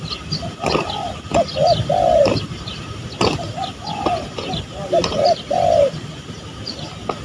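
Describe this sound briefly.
Spotted doves (tekukur) cooing over and over in short, low, arching coo phrases, answering one another. A few short sharp sounds cut in.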